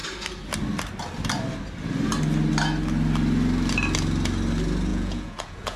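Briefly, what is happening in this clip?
Metal spoons and a ladle clinking and scraping against an enamel bowl and a cooking pot.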